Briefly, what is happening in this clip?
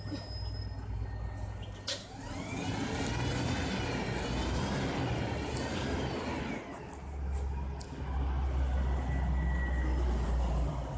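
City bus engines running in street traffic.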